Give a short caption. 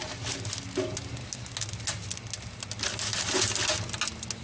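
Kindling fire crackling and popping inside the firebox of a small sheet-steel tent wood stove, a slow first fire lit to cure the new stove. Sharp cracks come irregularly and thickly throughout, some much louder than others, over a low steady hum.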